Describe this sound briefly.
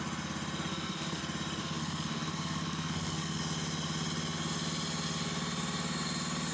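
The gasoline engine of a Woodland Mills HM130MAX portable bandsaw mill running steadily just after starting.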